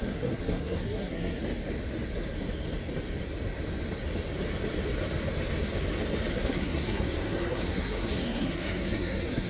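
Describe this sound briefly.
Freight cars of a CSX manifest train rolling past, making a steady rumble and clatter of steel wheels on the rails.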